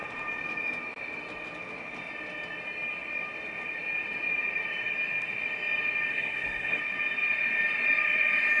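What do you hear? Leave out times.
Factory sound decoder of a Trix BR 147 (TRAXX AC3) H0 model electric locomotive playing its electric-drive whine through the model's small speaker: a steady high whine of several tones over the light rolling noise of the train on the track.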